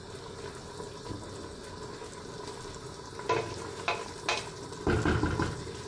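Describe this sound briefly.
Harira base of meat, herbs and vegetables cooking in oil in a pot before the water goes in, a faint steady sizzle.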